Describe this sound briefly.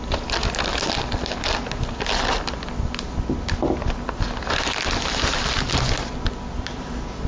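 Crinkling plastic packaging being handled as frozen loaded potato skins are pulled out of a store-bought bag.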